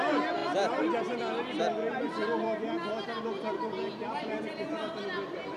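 Several people talking over one another: a steady babble of overlapping voices, reporters putting questions at once.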